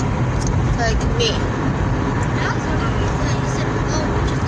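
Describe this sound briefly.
Steady road and engine noise heard inside a moving car.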